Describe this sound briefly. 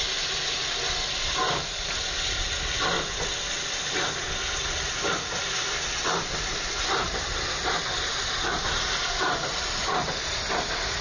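Steam locomotive hissing loudly.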